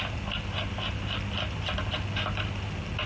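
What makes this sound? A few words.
screwdriver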